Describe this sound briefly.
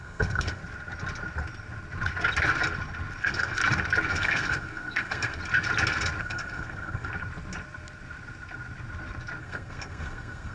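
Sailing yacht under way: water rushing along the hull with wind on the microphone.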